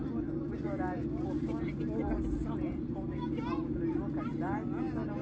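Steady low drone inside the passenger cabin of a Boeing 737 taxiing with its engines at idle, with voices talking over it.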